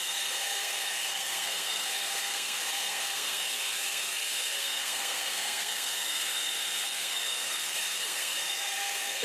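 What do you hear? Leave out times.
Handheld hair dryer running steadily over a wet watercolour painting: a loud, even rush of air with a few thin steady whining tones on top. It is drying the freshly laid sky wash.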